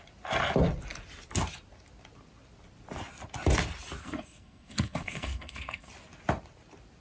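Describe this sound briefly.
Cardboard board books being handled: stiff pages turned and the books knocked and set down, giving soft rustles and knocks in short spells.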